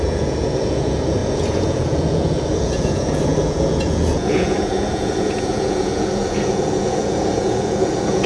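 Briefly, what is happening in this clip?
Spiced gravy with soya chunks bubbling at a boil in a pot over a gas stove, a steady noisy hiss.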